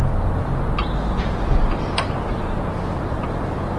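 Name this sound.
steel rule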